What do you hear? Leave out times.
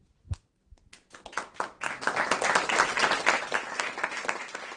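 Audience applause.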